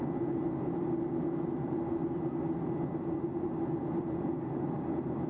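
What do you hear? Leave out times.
Steady drone of a Boeing 737-800's CFM56-7B turbofan engines and rushing air heard inside the passenger cabin in flight, with a thin, steady high whine above it.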